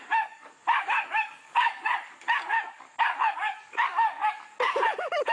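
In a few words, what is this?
dog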